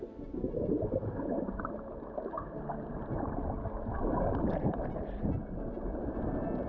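Seawater heard through a camera held underwater. A splash comes as it plunges under, then muffled gurgling and churning of the water as the waves surge.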